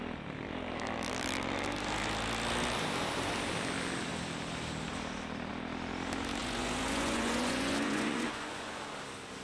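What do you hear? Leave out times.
Yamaha YZ450F's single-cylinder four-stroke engine, heard from a camera mounted on the bike.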